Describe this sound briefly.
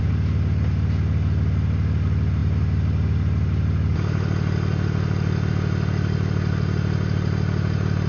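BMW E46 325xi's M54 2.5-litre straight-six idling steadily with the cooling system being bled, its exhaust loud from a leak where the front pipe is not bolted to the header.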